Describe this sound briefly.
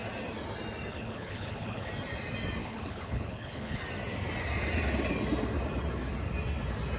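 Double-stack container and trailer cars of a CSX intermodal freight train rolling past at speed: a steady rumble of steel wheels on rail with faint, wavering wheel squeals.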